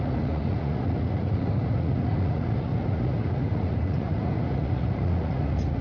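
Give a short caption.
Inside a VDL Berkhof Ambassador 200 city bus under way: steady diesel engine and road noise, heaviest in the low end, with a faint high steady whine.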